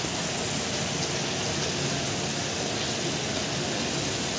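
Ground pork and carrot filling cooking in a wide steel wok, a steady, even hiss over a faint low hum.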